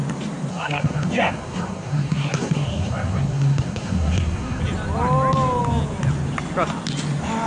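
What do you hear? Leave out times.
Beach volleyball in play.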